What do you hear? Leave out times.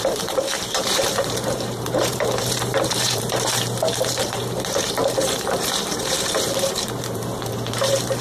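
Fresh green beans frying with a light sizzle in olive oil in a stainless-steel skillet, stirred with a wooden spatula that scrapes and taps against the pan over and over.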